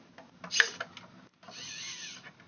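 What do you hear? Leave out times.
Hands handling the plastic body and parts of a 1/6 scale RC Willys jeep model: scattered clicks and taps with short rubbing, rustling scrapes.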